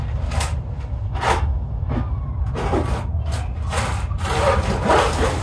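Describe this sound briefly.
Kittens at play: irregular scuffling, rustling and scratching noises.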